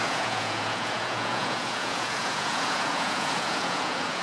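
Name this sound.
traffic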